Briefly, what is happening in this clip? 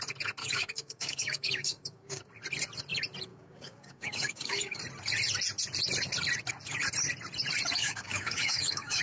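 Budgerigars chattering and warbling continuously in a cage, a dense run of short, high chirps and squawks with a couple of brief pauses.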